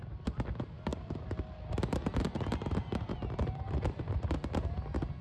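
Aerial fireworks display: a dense barrage of shell bursts and crackling over a continuous low rumble, growing thicker about one and a half seconds in.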